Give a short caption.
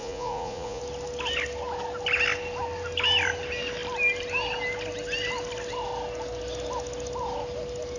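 Bushveld birds calling.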